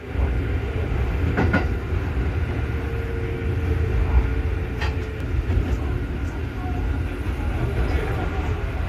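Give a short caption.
Electric train running, heard from inside its front deck.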